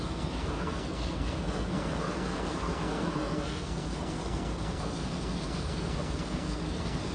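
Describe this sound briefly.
Water jet from a fire hose spraying onto a milking robot's stainless-steel housing and stall floor, a steady hiss and splash. A steady low machine hum runs underneath.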